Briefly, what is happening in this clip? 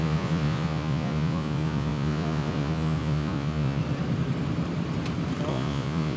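Steady low rumble of motorcycle and car engines in slow, congested city traffic, heard from among the motorbikes.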